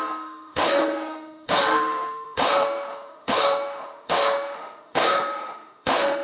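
A 9mm CZ P-01 pistol fired at a steady pace, about one shot a second, eight times. Each sharp crack is followed by the ringing clang of a steel target that fades before the next shot.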